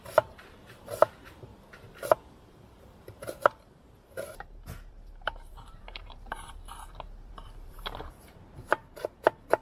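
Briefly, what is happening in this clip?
Knife chopping vegetables on a wooden chopping board.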